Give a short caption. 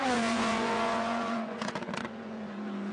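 Lamborghini Huracán's V10 with a Novitec exhaust, idling steadily.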